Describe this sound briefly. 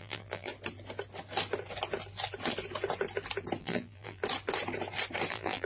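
Gerbils gnawing and tearing at cardboard.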